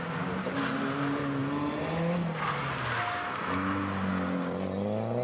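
Toyota Celica 4WD rally car's turbocharged four-cylinder engine revving up and down as the car drives past close by, the revs climbing steadily over the last two seconds. About two and a half seconds in there is a short hiss of tyres sliding.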